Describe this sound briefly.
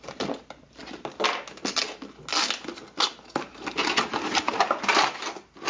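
Cardboard box being opened by hand: the tape seal is torn and the cardboard flaps and inner carton rustle and scrape, with scattered clicks.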